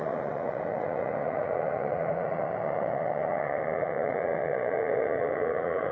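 Steady roar of a wide-body jet airliner as it flies low over the runway and touches down on its main landing gear.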